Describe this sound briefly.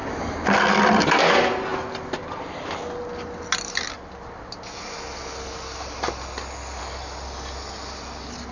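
Handling noise.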